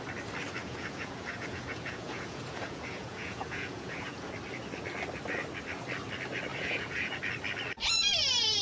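Whistling ducks calling: a steady run of short, high whistled notes, several a second. About eight seconds in, a louder, high-pitched call with sliding, falling pitch cuts in.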